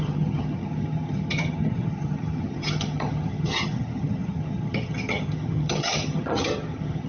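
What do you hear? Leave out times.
A metal spoon clinks and taps against a steel kadhai and plate as curry is scooped out and served.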